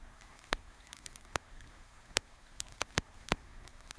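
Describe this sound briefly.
Crackle of an old film soundtrack with no programme sound.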